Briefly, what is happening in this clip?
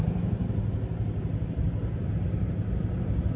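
Street traffic heard from a motorbike waiting in a line of cars: a steady engine and traffic rumble.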